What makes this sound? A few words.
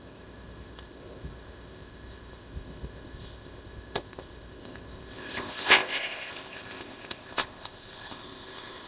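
insects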